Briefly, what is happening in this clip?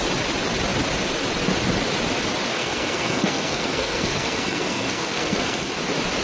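Steady rush of a small stream running over rocks.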